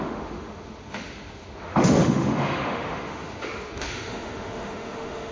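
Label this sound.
crane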